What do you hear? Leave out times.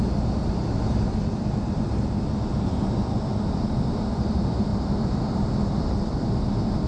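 Steady cabin noise of an Airbus A330 airliner in flight, heard from a window seat: a constant low rumble of engines and rushing air, with a hum and a thin hiss above it.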